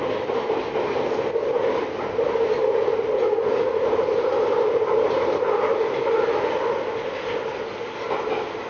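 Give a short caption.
A London Underground 1973 stock Piccadilly line train running, heard from inside the carriage.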